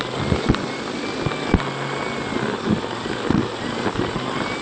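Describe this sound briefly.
Vacuum cleaner running with a wavering motor whine as it is worked over dirty carpeted stair treads, the nozzle knocking and clicking against the steps many times.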